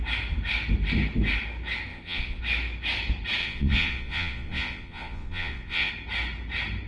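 Kapalabhati fire breath: a woman's rapid, forceful exhalations through the nose, about two a second, each a short sharp puff with a passive inhale between.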